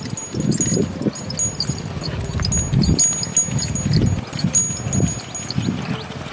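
Small metal bells on the neck collars of a pair of plow oxen jingling as the animals walk, with soft low thumps mixed in.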